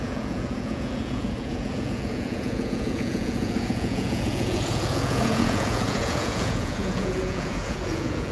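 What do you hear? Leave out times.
City street traffic: a steady rumble of cars running past.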